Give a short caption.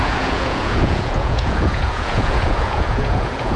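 Waves breaking and washing over jetty rocks, with wind buffeting the microphone in heavy low rumbles.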